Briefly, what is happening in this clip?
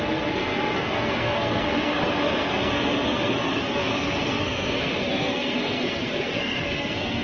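SRT high-speed train, a ten-car KTX-Sancheon trainset, rolling slowly past.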